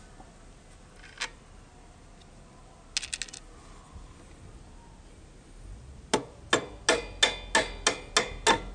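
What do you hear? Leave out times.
Hammer blows on a steel bolt at a Suzuki AX100 motorcycle's swingarm, driving it through the bracket.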